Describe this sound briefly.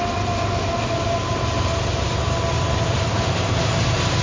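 Union Pacific freight train passing close.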